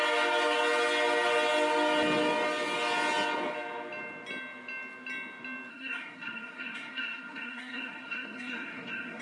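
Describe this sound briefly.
A Union Pacific GE AC4400CW diesel locomotive sounds its horn at a grade crossing.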